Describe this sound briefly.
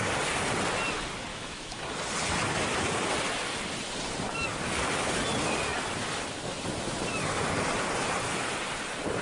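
Ocean surf breaking on a shore.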